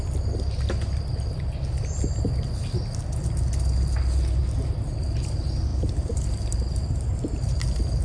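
Outdoor ambience: a steady low rumble under a thin, steady high-pitched insect drone that breaks off briefly now and then, with scattered small ticks and clicks.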